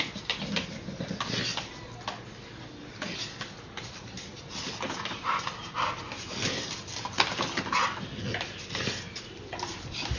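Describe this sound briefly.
A pet dog panting and moving about, with many small clicks and rustles throughout.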